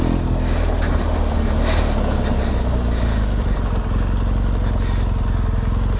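Motorcycle engine running while being ridden along a dirt track, heard from the riding bike. The engine note eases about half a second in and then holds steady.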